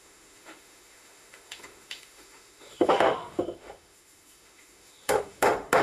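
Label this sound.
hammer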